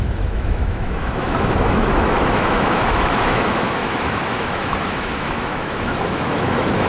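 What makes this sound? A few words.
ocean waves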